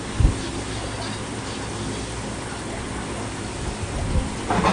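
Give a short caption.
Steady background hiss.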